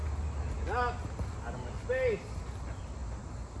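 A person's voice: two short, unclear utterances, about one second and about two seconds in, over a steady low rumble.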